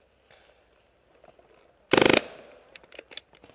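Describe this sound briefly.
Paintball markers firing.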